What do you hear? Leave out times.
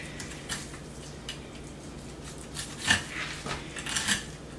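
Knife clicking and scraping as it cuts along a whole snapper's backbone and rib bones on a wooden cutting board.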